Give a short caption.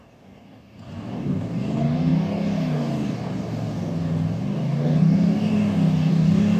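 Chevy pickup truck's engine revving up and down over and over as it drives through mud and standing water.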